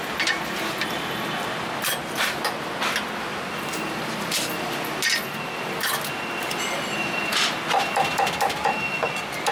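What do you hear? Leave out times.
Meat cleaver chopping roast and braised pork on a thick wooden chopping block.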